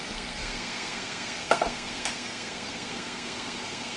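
Kitchenware clinking twice, about two seconds in: one sharp ringing clink, then a lighter tap half a second later, over a steady room hum.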